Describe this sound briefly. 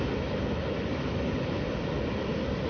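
Water rushing steadily over a low weir, a constant loud noise with gusty rumbles low down.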